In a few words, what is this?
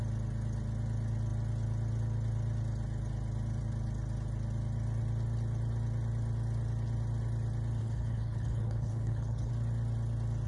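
car engine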